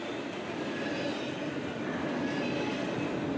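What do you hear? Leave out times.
Freight train's double-stack intermodal well cars rolling past close by: a steady rumble and clatter of steel wheels on the rails, with wheels squealing now and then.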